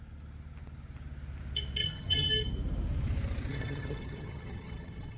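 A motor vehicle passing close, its engine rumble swelling to a peak about three seconds in and then fading away. A horn gives two quick toots and then a longer blast around two seconds in.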